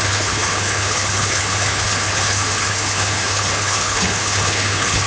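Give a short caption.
Chopped red onion and garlic sizzling steadily in olive oil in a stainless steel sauté pan, over a steady low hum. A few faint taps.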